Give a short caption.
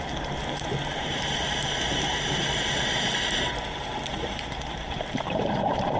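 Scuba diver's breathing heard underwater.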